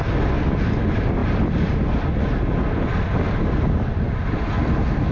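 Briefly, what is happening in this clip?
Loud, steady wind rushing over the microphone of a cyclist's onboard camera at race speed.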